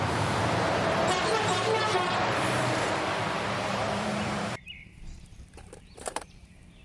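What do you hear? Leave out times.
Scania articulated lorry passing close by on a road.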